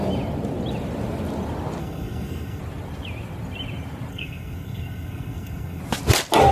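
An Avarice G2 slowpitch softball bat cracks a softball off a batting tee with one sharp, loud hit near the end. A second smack with a short ringing tone follows about a quarter second later. Before the swing there are only faint short bird chirps over a quiet outdoor background.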